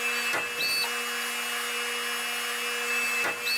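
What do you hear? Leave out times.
A powered punch press running steadily while a Unipunch punch-and-die unit punches aluminum sheet.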